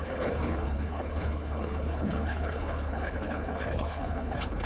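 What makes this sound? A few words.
excavator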